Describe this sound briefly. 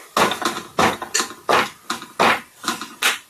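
Hand claps and slaps beating out an uneven rhythm.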